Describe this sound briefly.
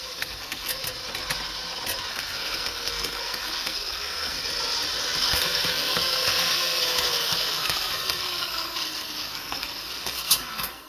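Gauge 0 tinplate model train running on metal track, its rattle and motor whir growing steadily louder as it approaches.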